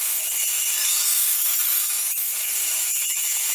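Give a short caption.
Belt grinder grinding the bevels of a hardened and tempered 1080 high-carbon steel knife blade.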